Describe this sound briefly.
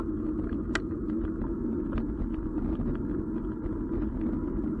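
Steady low rumble of wind and road vibration picked up by a camera in a case on a moving e-bike, with many small ticks and rattles from riding over a rough, wet road surface.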